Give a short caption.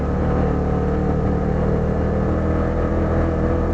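Small gasoline engine of a motorized bicycle running under way.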